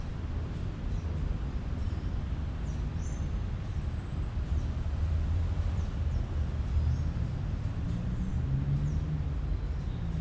Cra., Medellín, Belén, Medellín, Antioquia, Colombia - Parqueadero
A simple vista parece un simple lugar donde se dejan estacionados los autos, más conocido como “parqueadero”. La verdad tiene un significado mucho más especial, los vehículos suelen ser los frutos del esfuerzo de sus dueños, símbolo de que continuar luchando a pesarde las adversidades tiene un gran valor, tanto es así que merecen un lugar especial donde ser custodiados con los mejores cuidados